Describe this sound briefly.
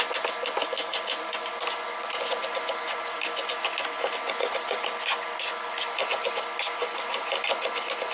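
A kitchen knife chopping an onion on a wooden cutting board.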